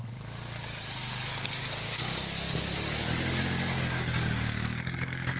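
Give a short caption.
Suzuki LT160 quad's single-cylinder engine revving hard under load as it climbs a steep dirt slope. The revs rise and fall, and it gets louder as it comes close.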